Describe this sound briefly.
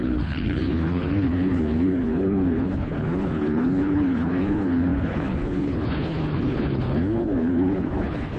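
Yamaha YZ250F motocross bike's four-stroke single-cylinder engine, revved up and down over and over.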